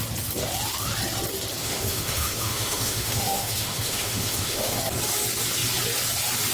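Flour-battered chicken pieces deep-frying in hot oil in a wok: a dense, steady sizzle of bubbling oil. The sizzle gets suddenly louder and brighter about five seconds in.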